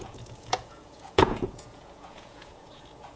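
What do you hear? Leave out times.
KitchenAid Artisan tilt-head stand mixer running steadily as it kneads dough.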